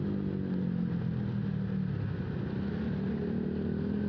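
Motorcycle engine running at a steady cruising speed, heard from the bike itself along with wind and road noise. The engine note dips a little about halfway through and then picks back up.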